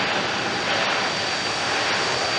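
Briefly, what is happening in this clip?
Boeing 777-200ER's jet engines during its landing rollout: a loud, steady rush of engine noise, typical of reverse thrust slowing the airliner.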